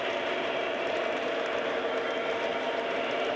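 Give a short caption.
MTH O gauge model diesel locomotive pulling a freight train on three-rail track: the steady running of its motors and gearing and the wheels rolling over the rails, with a steady whine.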